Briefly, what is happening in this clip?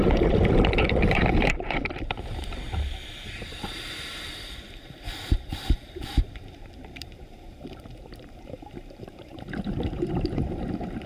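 Muffled water noise picked up by a camera held underwater: rushing and gurgling.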